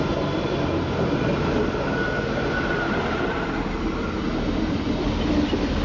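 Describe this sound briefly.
A red regional multiple-unit train running past close by, with a steady rumble of engine and wheels on the rails.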